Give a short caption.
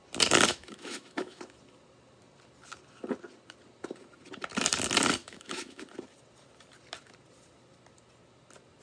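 A tarot deck being shuffled overhand by hand: the cards slide and slap together in a few short bursts, with light clicks of cards and pauses between.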